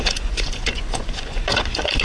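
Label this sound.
fish landing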